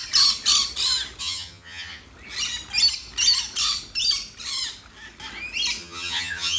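Rainbow lorikeets screeching over and over, short high-pitched squawks several a second, while they bathe in shallow water.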